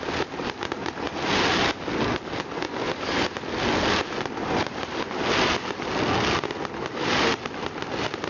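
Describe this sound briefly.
Aerial fireworks going off in a dense, rapid barrage of bangs and crackles.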